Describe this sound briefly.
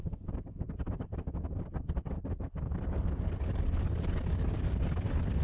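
A car driving along a road, recorded from inside.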